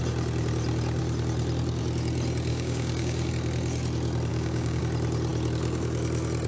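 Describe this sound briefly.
Mahindra Yuvo 575 DI tractor's four-cylinder diesel engine running steadily, heard close up from the driver's seat.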